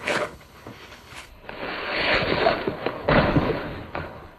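Paper seasoning packets rustling and crinkling as they are handled and pulled from the kit's box. A sharp thump about three seconds in comes as a couple of packets drop.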